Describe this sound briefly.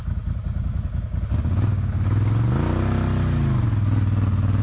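Can-Am Outlander 1000R ATV's V-twin engine running.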